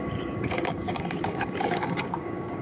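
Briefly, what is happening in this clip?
Close handling noise as a hooked snakehead is unhooked in a plastic basket: a run of clicks and rattles from the metal pliers and the lure's hooks.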